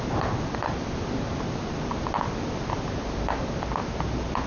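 Six or so sharp plastic clicks and taps, irregularly spaced, from the blue plastic casing and inner parts of a Powerball gyroscope being handled.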